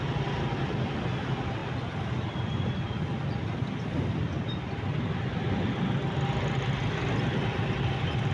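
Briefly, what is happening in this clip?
Steady traffic noise heard from a moving motorcycle.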